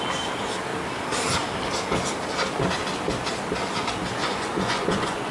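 Dry-erase marker scratching and squeaking faintly on a whiteboard in short strokes, as boxes and a word are drawn.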